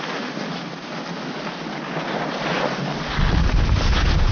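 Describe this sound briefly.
Wind rushing over the camera's microphone on a fast ski-run descent, over the hiss and scrape of edges on packed snow.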